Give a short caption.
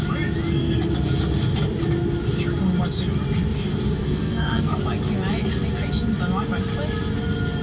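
Cabin noise of a Boeing 787-9 taxiing.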